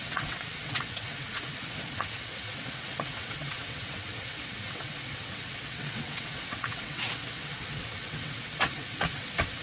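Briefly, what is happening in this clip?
Sharp knocks and taps of tool work on wood, scattered one by one.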